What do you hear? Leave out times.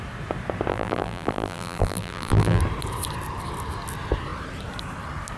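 Aerial firework shells bursting.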